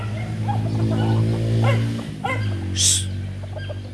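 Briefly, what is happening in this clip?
Gamecock roosters clucking repeatedly over a steady low hum.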